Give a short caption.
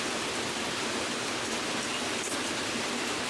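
Steady rain falling, an even hiss with occasional single drops ticking close by.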